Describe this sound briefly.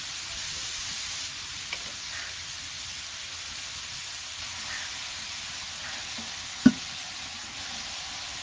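Grated carrots poured from an earthenware bowl into a large aluminium cooking pot, a steady soft rustling hiss.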